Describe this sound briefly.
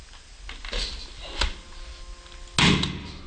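Direct-fastening nail gun firing three nails into the ceiling to fix a mounting profile.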